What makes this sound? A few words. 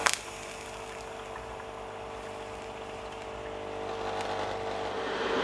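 welding arc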